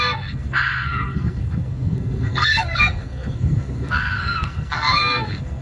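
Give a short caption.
Geese honking: short calls in quick pairs.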